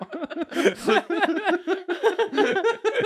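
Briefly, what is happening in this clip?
People laughing after a joke, a steady run of quick, repeated ha-ha-ha sounds.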